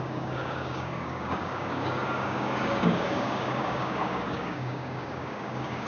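Freightliner garbage truck with a McNeilus rear-loader body, its engine running steadily. Louder mechanical noise builds in the middle, and there is one short knock about two and a half seconds in.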